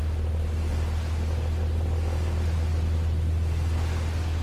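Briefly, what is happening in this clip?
Floatplane taking off from water: a steady low engine drone under the loud rushing hiss of spray from the floats, close to the microphone, with wind on the microphone.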